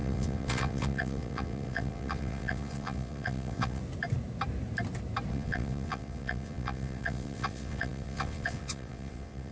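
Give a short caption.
Ford pickup's turn-signal flasher clicking in an even, steady rhythm over the low rumble of the engine as the truck creeps along.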